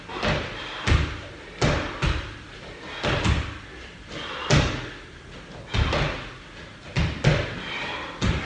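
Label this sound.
footsteps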